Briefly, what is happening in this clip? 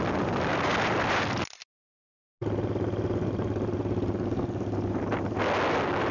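Motorcycle engine running at riding speed with heavy wind rush on the microphone.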